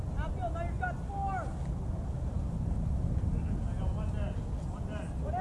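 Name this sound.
shouting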